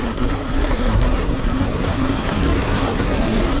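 Bajaj motorcycle ridden at a steady cruising speed: heavy wind rush over the camera microphone with the engine's even hum underneath, holding one pitch.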